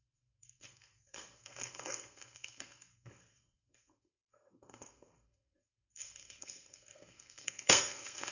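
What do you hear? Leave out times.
Clear plastic shrink-wrap being peeled off a cardboard phone box and crumpled, in irregular crinkling bursts.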